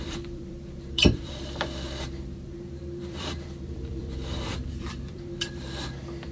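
Wool being combed with wooden Russian paddle combs: the hand-held comb's metal tines swish and scrape through fleece held on the clamped comb in repeated strokes, with a sharp click about a second in as the tines knock together. A steady low hum runs underneath.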